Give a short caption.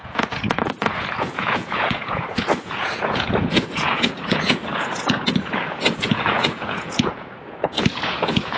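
Aerial fireworks display: a rapid, irregular string of sharp bangs from launches and bursting shells.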